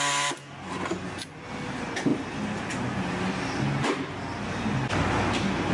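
Air-powered cutting tool trimming a plastic truck airbox, running steadily and then cutting off sharply under half a second in. Afterwards come scattered clicks and knocks of the plastic airbox being handled, over a steady background noise.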